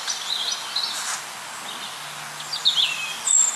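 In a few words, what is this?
footsteps and birds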